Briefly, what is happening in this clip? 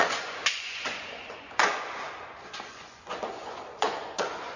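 Hockey stick and pucks on plastic dryland tiles.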